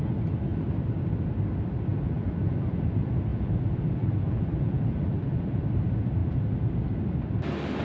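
Airliner cabin noise: a steady, loud low rumble of the engines and airflow. Near the end it cuts off abruptly into a different background hum.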